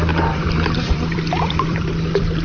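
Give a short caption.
Shallow creek water trickling and sloshing, with small splashes and knocks as hands work in the water to bring up a minnow trap. A faint steady low hum runs underneath.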